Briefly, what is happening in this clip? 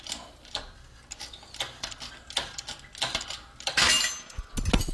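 Scattered light metallic clicks and taps of press and barrel parts being handled.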